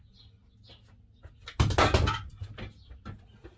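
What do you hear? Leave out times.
Small metal pieces clinking and rattling in a plastic tub as they are handled and sorted, with scattered knocks and clicks.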